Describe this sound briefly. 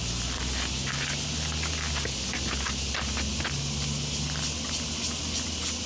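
Outdoor background: a steady high hiss with rapid fine ticking.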